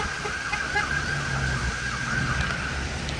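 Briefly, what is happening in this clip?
Police car sirens: a steady held tone first.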